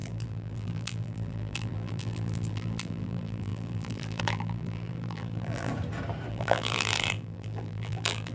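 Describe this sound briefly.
Clinks, clicks and clatter of tools and small metal parts being handled and rummaged through.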